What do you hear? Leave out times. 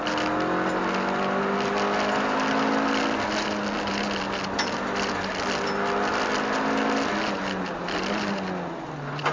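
Toyota Starlet EP82's four-cylinder engine, heard from inside the cabin, driven hard on a hillclimb. Its pitch climbs under acceleration and drops back again and again as the driver lifts and shifts for the corners.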